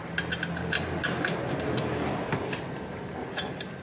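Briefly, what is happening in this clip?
Small screws being driven by hand into a graphics card with a precision screwdriver: scattered light clicks and scratching of the driver bit, screws and metal bracket.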